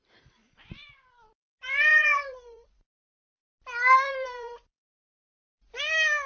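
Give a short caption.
Domestic cat meowing: a drawn-out meow falling in pitch, a brief noisy burst.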